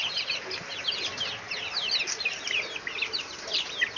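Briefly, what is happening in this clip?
A flock of young Sonali chickens, about a month old, peeping together: many short, high, falling chirps overlapping without a break.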